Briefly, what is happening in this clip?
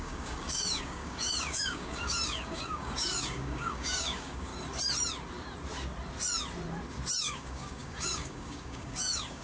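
A newborn kitten mewing over and over.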